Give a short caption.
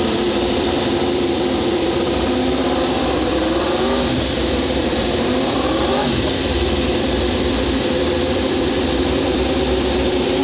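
Suzuki GSX-RR MotoGP bike's inline-four engine running loudly at a high idle on its stand.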